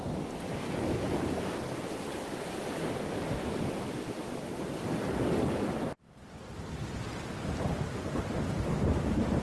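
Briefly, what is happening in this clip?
Thunder rumbling in repeated swells over steady rain.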